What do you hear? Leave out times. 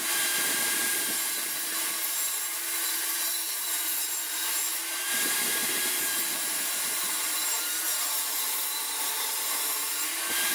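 Table saw running and ripping a softwood board lengthwise: a steady motor whine with the hiss of the blade cutting wood, the whine dipping in pitch several times.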